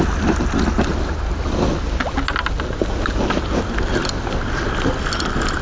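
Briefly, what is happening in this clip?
Steady low rumble of wind buffeting the microphone.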